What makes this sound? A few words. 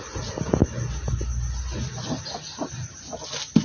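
eraser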